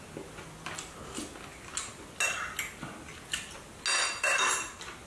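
Metal spoon and fork clinking and scraping against a ceramic bowl while scooping food: scattered light clinks, then a cluster of louder ringing clinks about four seconds in and one more near the end.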